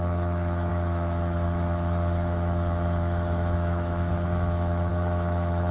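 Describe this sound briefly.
Small petrol outboard motor running steadily at constant throttle with the inflatable boat under way, a low even hum that holds one pitch.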